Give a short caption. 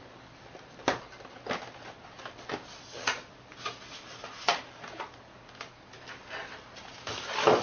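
Styrofoam packing tray and clear plastic cover being handled: irregular clicks, knocks and scraping.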